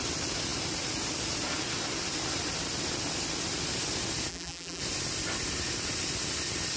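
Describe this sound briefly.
Livestock feed chopper driven by a 6.5 HP Matrik petrol engine, running steadily while material is fed into its hopper. The engine and cutting noise blend into one even, continuous roar.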